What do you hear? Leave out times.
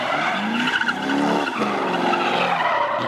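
V8 car engine revving hard, its pitch rising and falling, with tyres squealing and skidding on the asphalt during burnouts or donuts. There are two long stretches of hard revving.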